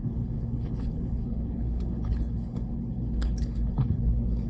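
Small clicks and taps from handling a plastic flip-key remote shell and a screwdriver, a few scattered through, the sharpest about four seconds in, over a steady low hum.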